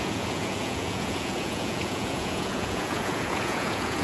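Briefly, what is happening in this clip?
A mountain creek rushing through white-water rapids between boulders: a steady, unbroken rush of water.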